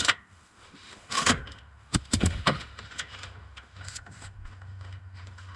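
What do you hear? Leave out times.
Scattered metallic clicks and knocks of hand tools and hands working under a pickup's dashboard.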